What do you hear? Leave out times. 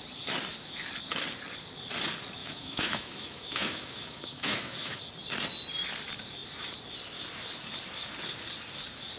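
Someone moving through dense undergrowth and leaf litter.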